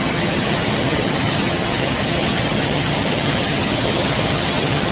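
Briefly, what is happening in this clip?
Rushing whitewater of a rocky river's rapids and small cascades: a loud, steady, unbroken rush of water.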